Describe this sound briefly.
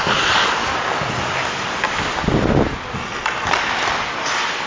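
Ice hockey skate blades scraping and carving across the ice, heard close up from a head-mounted camera.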